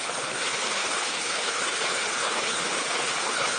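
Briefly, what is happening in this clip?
Steady rain falling on tiled roofs and trees, an even hiss that does not let up.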